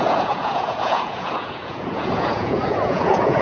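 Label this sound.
jet engine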